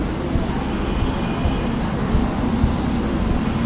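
Steady low rumbling background noise, with a few faint taps of a marker on a whiteboard as dots are drawn.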